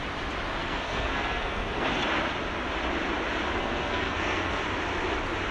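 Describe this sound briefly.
Boeing 787-8 airliner's GEnx turbofan engines on landing approach.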